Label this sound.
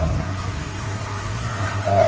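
monkey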